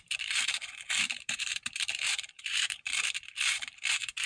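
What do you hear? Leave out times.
A 5x5 Rubik's cube being turned quickly by hand: a dense run of clicking and scraping as the layers rotate.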